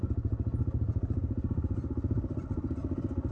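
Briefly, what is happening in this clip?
Dirt bike engine running on a forest trail ride, heard from the bike itself.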